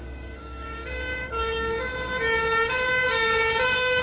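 Ambulance siren sounding two alternating tones, fading in and growing steadily louder.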